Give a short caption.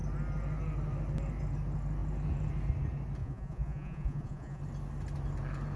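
A flock of sheep bleating several times, short wavering calls, over a steady low rumble.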